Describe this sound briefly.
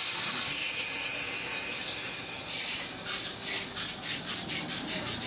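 South West Trains Class 455 electric multiple unit pulling out of a station.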